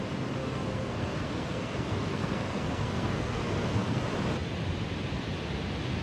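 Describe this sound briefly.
Waterfall pouring into a rock pool.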